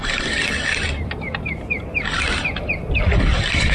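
A bird calls a quick run of about seven short, falling chirps a little over a second in, over faint scattered clicks; a low rumble of handling or wind noise rises near the end.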